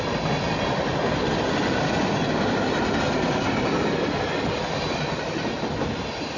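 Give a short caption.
Freight train cars rolling past close by: a steady rumble and clickety-clack of steel wheels on the rails, with faint high wheel squeal.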